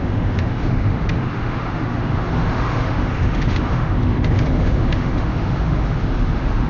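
Mazda ND Roadster on the move: a steady engine hum with road and wind noise. A few faint light clicks come through here and there.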